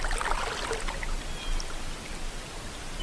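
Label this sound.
water splashing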